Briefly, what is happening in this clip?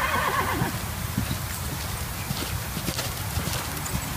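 Hoofbeats of a horse cantering on the sand arena footing.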